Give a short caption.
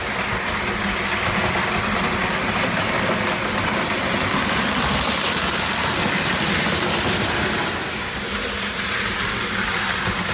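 Lionel 2025 toy steam locomotive running on O gauge track.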